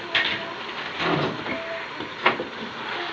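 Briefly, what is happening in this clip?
Chicken pieces sizzling steadily as they fry in oil in a pot.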